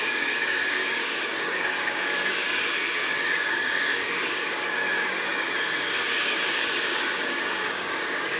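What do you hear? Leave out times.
Hoover Convertible 589 upright vacuum cleaner running steadily, a high motor whine over a rushing air noise, as it is pushed over carpet.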